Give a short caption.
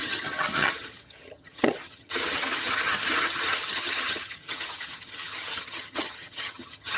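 Plastic freezer bag crinkling and rustling as hands press down on the sliced porcini mushrooms inside it, with a few short pauses. The bag is being flattened so the mushrooms lie compacted and take up less space.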